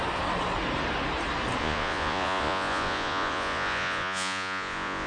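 Busy city street ambience: a steady hum of road traffic on a wide avenue, with a couple of brief high hisses in the last two seconds.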